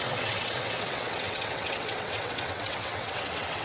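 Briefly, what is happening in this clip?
Many OO gauge model trains running at once on the layout's tracks.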